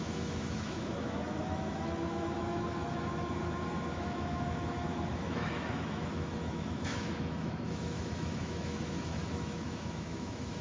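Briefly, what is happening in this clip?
Lucas Precision 7-inch floor-type horizontal boring mill running under power: a steady machine hum and rumble with constant tones.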